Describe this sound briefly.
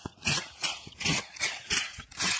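Metal tool scraping and striking a corroded electric motor as its copper windings are cut out of the stator.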